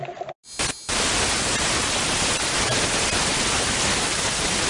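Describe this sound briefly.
Compressed-air blow gun blasting air through the radiator fins to clean them out, a loud, steady hiss.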